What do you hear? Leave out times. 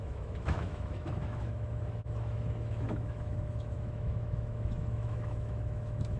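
Fishing boat's engine idling with a steady low hum.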